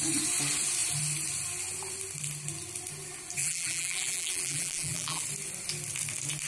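Appam batter sizzling as it is ladled into hot ghee in the cups of a kuzhi paniyaram pan. The sizzle turns suddenly louder about three and a half seconds in, as another ladleful goes in, and again near the end.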